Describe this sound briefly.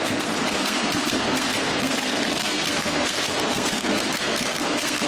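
Matachines dancers' hand rattles and fringed costumes shaking with their stepping: a dense, continuous rattle of many rapid clicks from the whole troupe at once.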